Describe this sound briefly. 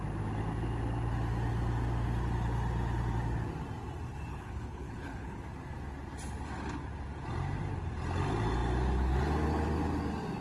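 Caterpillar diesel engine of a 2003 Peterbilt 357 day cab running, its revs rising and easing off several times. A few brief sharp sounds cut in over it.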